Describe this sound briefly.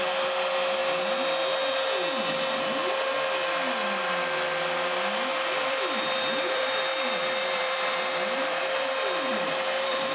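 CNC router carving a letter into a wooden board: the rotary-tool spindle runs with a steady whine while the cutter moves along the letter's curves. Beneath it, lower tones sweep up and down in pitch as the machine's axis motors speed up and slow down.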